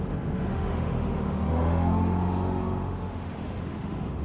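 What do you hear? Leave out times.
Road traffic passing close by: cars and motorcycles go by one after another, their engine sound swelling and fading.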